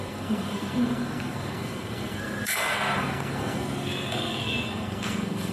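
A dish clattering once, sharply, about two and a half seconds in, with a short ringing tail.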